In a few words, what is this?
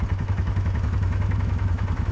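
ATV engine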